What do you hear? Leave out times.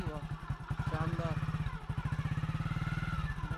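Motorcycle engine running steadily at low speed.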